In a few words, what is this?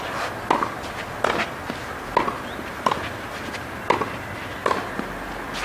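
tennis racket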